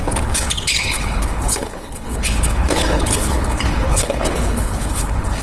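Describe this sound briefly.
Tennis ball being struck by racquets and bouncing on a hard court during a rally: a string of sharp pops at an uneven pace, over a steady low rumble.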